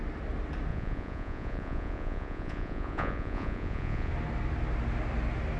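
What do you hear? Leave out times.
Scattered metal clanks and knocks from an aluminium bar and tools being handled on a truck trailer's floor.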